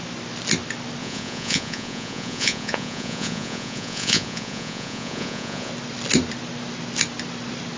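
Scissors snipping through spun deer hair, trimming the body of a deer-hair mouse fly to shape: about eight short single snips, irregularly spaced, roughly one a second.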